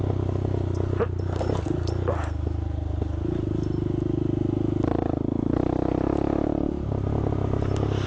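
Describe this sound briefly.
Honda Grom (MSX125) 125 cc single-cylinder four-stroke engine running under way, its note shifting up and down several times as the throttle and gears change. Occasional knocks and rattles come from the bike riding over a rutted dirt track, heard through a helmet microphone.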